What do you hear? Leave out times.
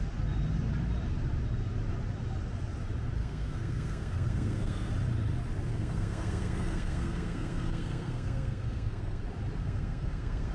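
City street traffic: cars and motorbikes passing on a wet road, a steady low rumble of engines and tyres.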